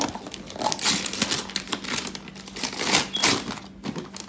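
Gift wrapping paper being torn and crumpled off a cardboard box by a child's hands, in irregular rustling bursts.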